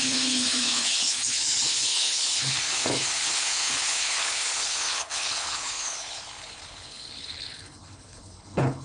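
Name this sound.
angle grinder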